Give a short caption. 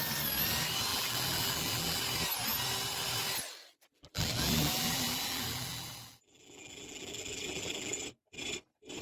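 A hand file rasping in rhythmic strokes across a spring-steel knife blade clamped in a vise.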